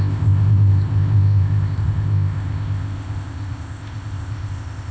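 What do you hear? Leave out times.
A motor vehicle's engine running close by.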